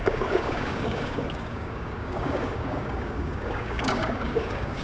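Creek water rushing around a small boat as it is paddled down a fast current, with paddle splashes and a sharp knock about four seconds in.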